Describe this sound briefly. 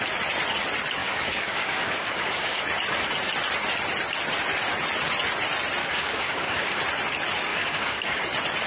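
Heavy hail pelting a swimming pool and lawn: a dense, steady clatter and hiss of hailstones striking water and ground.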